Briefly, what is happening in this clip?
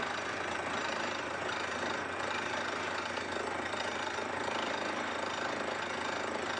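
A truck-mounted borewell drilling rig running steadily as it drills, with the hammering knock of the drill working in the bore and the rush of compressed air blowing rock dust out of the hole.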